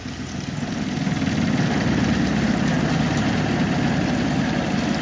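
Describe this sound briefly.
A small boat engine running steadily.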